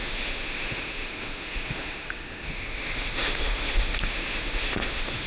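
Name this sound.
ocean waves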